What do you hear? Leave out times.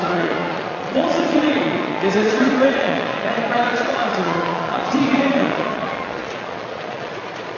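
A man's voice heard faintly in the arena, over the steady noise of the hockey crowd.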